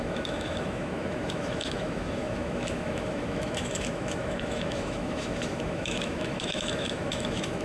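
Small metal keychain hardware, a chain and split ring, clinking as the acrylic keychain is handled. There are a couple of isolated clicks, then a quick run of clicks near the end, over a steady room hum.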